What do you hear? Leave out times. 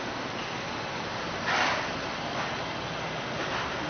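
Oil sizzling and crackling on a flat steel griddle under hotteok dough balls frying.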